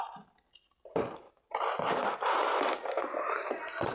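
Cardboard toy box being handled and picked at with scissors: a single sharp click about a second in, then a couple of seconds of scratchy crunching and scraping on the cardboard.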